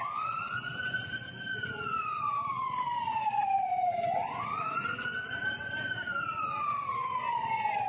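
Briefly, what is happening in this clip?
Fire truck siren wailing: each cycle climbs quickly.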